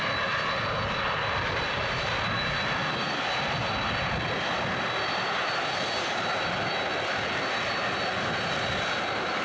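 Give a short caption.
Boeing 767-300ER's General Electric CF6 turbofans running with a steady roar and a high fan whine as the airliner lines up and moves along the runway.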